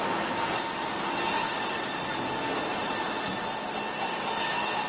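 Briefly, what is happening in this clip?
Sawmill band saw headrig running and cutting a log on its carriage: a steady metallic whine with rattling carriage and feed machinery, and a few sharp knocks along the way.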